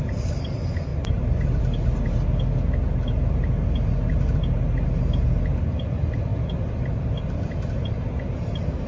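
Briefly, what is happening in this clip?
City street traffic: a steady low rumble of engines, with a city bus standing at the stop.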